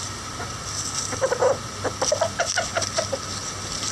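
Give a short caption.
Bantam chickens clucking.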